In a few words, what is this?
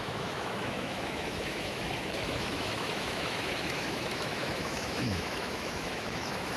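flowing water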